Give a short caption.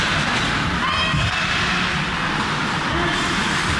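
Ice hockey play echoing around an indoor rink: skates scraping and hissing on the ice.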